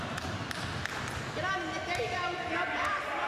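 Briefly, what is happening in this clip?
Basketball being dribbled on a hardwood gym floor during a youth game, with repeated sharp bounces and sneakers squeaking as players run and cut.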